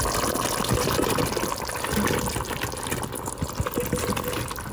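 Chunks of zucchini tipped from a metal bowl, splashing and plopping into a pot of beef in broth, with a run of irregular knocks and splashes, the loudest about a second in.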